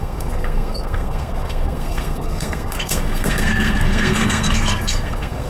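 Trading cards and plastic card holders being handled on a table: scattered light clicks, then a denser run of clicks and scratchy rustling about halfway in that fades near the end.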